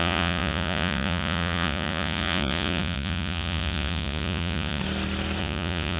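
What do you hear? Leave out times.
Stock race car's engine running hard at racing speed.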